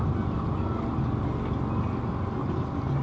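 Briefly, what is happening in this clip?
Boat outboard motor running steadily at trolling speed, a low even drone mixed with the sound of water at the stern.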